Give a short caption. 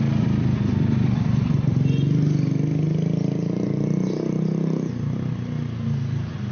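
Passing road traffic: motor vehicle engines swelling and fading several times, their pitch rising and falling, with short high bird chirps over them.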